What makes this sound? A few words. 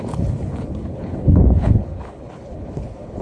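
wind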